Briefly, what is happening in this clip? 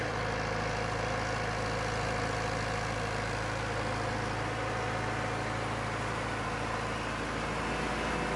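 Cummins four-cylinder diesel engine of a 2006 Bomag 815-2 asphalt paver running steadily.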